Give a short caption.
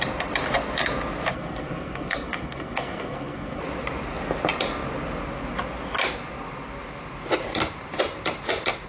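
Metal clicks and light clatter from a small box latch made of a 50-cent and a 20-cent euro coin being swung open and snapped shut, with knocks of the wooden box against a wooden table.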